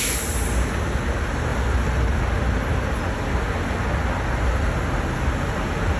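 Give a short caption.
Street traffic: a steady rumble of cars and trucks moving along a multi-lane boulevard.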